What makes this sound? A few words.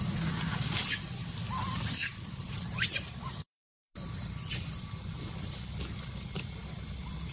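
baby monkey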